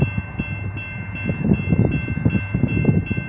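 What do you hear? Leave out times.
Railroad crossing warning bell ringing in rapid, even strikes as the crossing gates lower, over a low, uneven rumble.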